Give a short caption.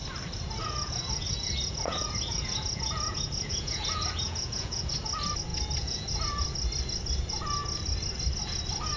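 Night insects such as crickets trilling steadily in two high, finely pulsing bands.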